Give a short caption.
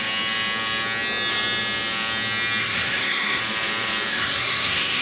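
Electric hair clippers buzzing steadily while cutting hair along the side of the head, starting the bald line.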